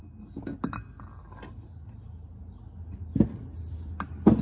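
PBR disc brake caliper parts, the aluminium body and its cast-iron bracket, clinking and knocking together as they are handled, about eight sharp knocks, two of them ringing briefly.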